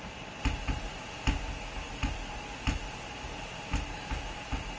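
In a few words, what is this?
clicks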